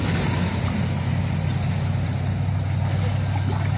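A steady low motor hum that stops near the end.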